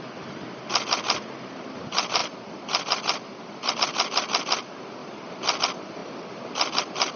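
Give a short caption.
Nikon D750 DSLR shutter firing in short continuous bursts.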